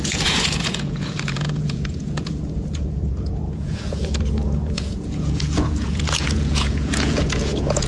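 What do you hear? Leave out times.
Light taps, scrapes and rustles close to the microphone as a hand pets a cat and the cat steps over fishing nets, ropes and gear.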